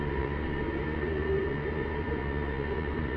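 Port grab crane's machinery running steadily, heard inside the operator's cab: a low rumble with steady electric whines and a tone that rises and falls in pitch about halfway through.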